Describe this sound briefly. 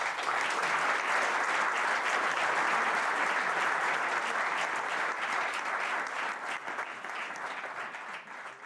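Audience applauding: a few scattered first claps.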